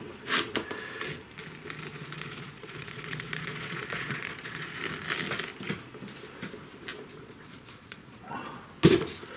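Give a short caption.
Tape being peeled off cartridge paper, with crinkling and rustling as the strips come away and are handled.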